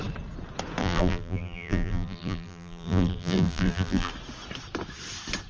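Hard plastic gear boxes and a steel flask being set down in an inflatable boat: a string of thuds and knocks, the loudest about half a second in and several close together about two and a half to three and a half seconds in.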